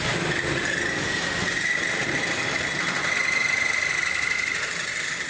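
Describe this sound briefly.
Electric drill with a long bit boring down through a pickup truck's bed floor, making mounting holes for an auxiliary fuel tank.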